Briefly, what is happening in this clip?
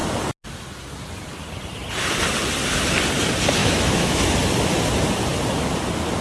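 Surf washing onto a beach, a steady rushing noise with wind buffeting the microphone.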